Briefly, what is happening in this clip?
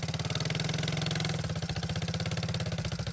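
Engine of a 1993 Suzuki QuadRunner 4WD ATV (single-cylinder four-stroke) running loud and close, with a fast, even firing pulse, as the quad is ridden up loading ramps into a pickup bed.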